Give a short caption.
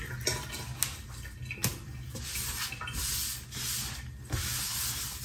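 Low, steady room hum with a few soft knocks and rustles of objects being handled on a bathroom counter.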